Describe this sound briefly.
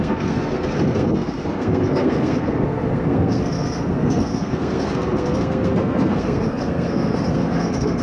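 Diesel engine of a Manitou MLT 627 Turbo telehandler running steadily.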